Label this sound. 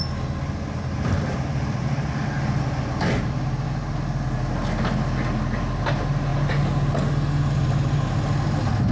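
garbage truck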